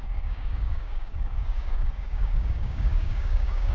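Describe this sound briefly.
Jet airliner passing low overhead.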